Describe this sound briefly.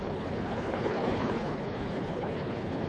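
Diesel tractor-trailers (Freightliner and Western Star semi trucks) rolling slowly past, with a steady engine and tyre noise.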